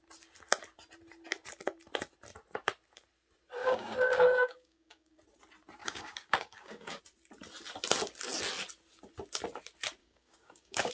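Clear plastic wrap being torn and crinkled off a cardboard headphone box: scattered crackles and rustles, with a loud rip that has a brief squeal about three and a half seconds in.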